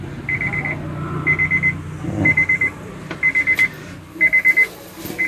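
2008 Honda Civic's warning chime beeping while the driver's door stands open: a short, rapid-pulsed beep about once a second, six times.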